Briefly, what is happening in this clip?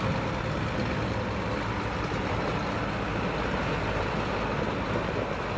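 1994 John Deere 8770 4WD tractor's six-cylinder diesel engine running steadily.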